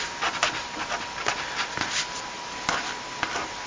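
Pen writing on paper: a run of short, irregular scratches and taps as words are written out by hand.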